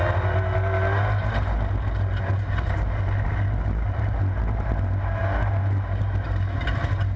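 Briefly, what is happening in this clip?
Vauxhall Corsa rallycross car's engine heard from inside the stripped cabin, running hard under full acceleration.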